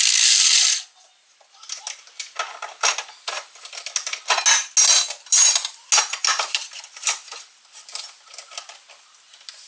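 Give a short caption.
Angle grinder grinding the edge of a steel lawn mower blade.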